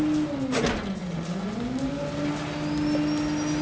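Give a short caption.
Garbage truck's engine and hydraulics running with a steady hum.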